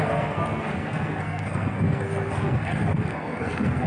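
Indistinct voices of people talking nearby, with a steady low background murmur.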